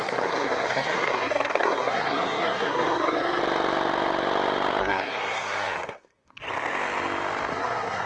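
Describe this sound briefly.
FLEX 24V cordless reciprocating saw cutting through a wooden block full of holes.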